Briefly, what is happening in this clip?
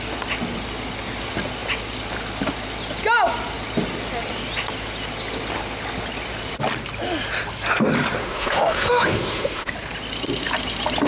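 A wooden paddle dipping and sloshing water beside a small boat.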